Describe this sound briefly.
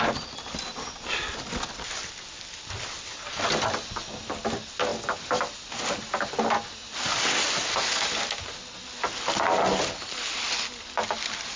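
Dry dead bamboo and leaf litter cracking, snapping and crunching as the stalks are broken and pulled about.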